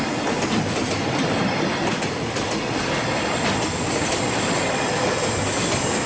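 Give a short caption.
Freight train of Koki 104 container flat wagons rolling past close by, the wheels clattering steadily over the rail joints.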